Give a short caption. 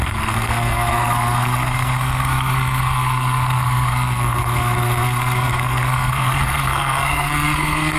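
Rotax Max 125 single-cylinder two-stroke kart engine heard on board at racing speed.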